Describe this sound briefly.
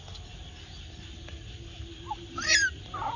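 Animal calls.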